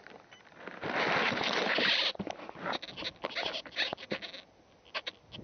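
Handling noise on a model plane's onboard camera as it is lifted out of the grass: a loud rush about a second in, then a run of sharp clicks and knocks, and a muffled low swell near the end.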